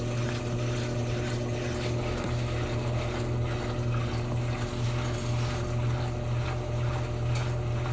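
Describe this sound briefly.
Electrolux Essential Care LES11 11 kg top-loading washing machine running with its tub turning.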